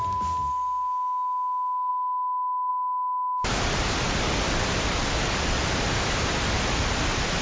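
A steady 1 kHz test tone, the beep that goes with TV colour bars, holds for nearly four seconds and cuts off abruptly. Loud, even TV static hiss takes over for the rest.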